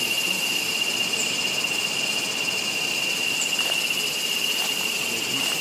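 Steady, high-pitched drone of insects, one unbroken tone, with a few faint high chirps now and then.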